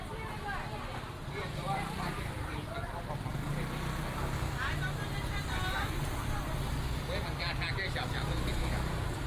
Changshou W. St., Sanchong Dist., New Taipei City - Walking in the traditional market
Walking in the traditional market